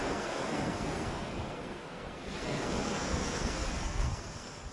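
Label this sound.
waves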